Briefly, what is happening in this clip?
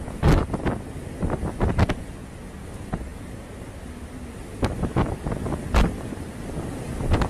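Gale-force wind buffeting the microphone and heavy seas breaking over and against a ship's deck.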